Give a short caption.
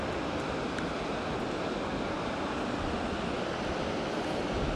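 Steady rushing of white-water rapids on the Kurobe River, with some wind on the microphone.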